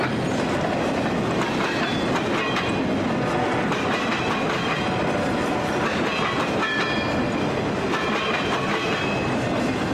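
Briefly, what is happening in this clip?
Freight train cars (boxcars, covered hoppers and a tank car) rolling past at steady speed: a continuous rumble of steel wheels on rail with clickety-clack over the joints, and brief high-pitched ringing tones from the wheels now and then.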